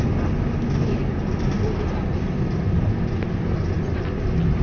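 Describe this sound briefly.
Route bus interior: the engine and road rumble run steadily while the bus drives along.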